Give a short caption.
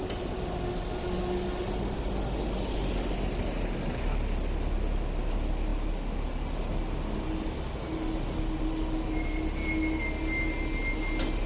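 Hong Kong double-decker electric trams rolling past close by: a steady low rumble of steel wheels on the tracks.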